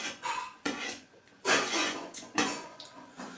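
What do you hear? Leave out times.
Metal spoon scraping and clinking against a steel plate of rice, in a run of short, uneven clatters.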